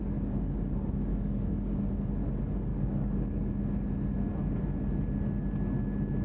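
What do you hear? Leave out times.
Steady roar of engines and rushing air inside a Boeing 747's passenger cabin during its descent, with a constant low hum under it.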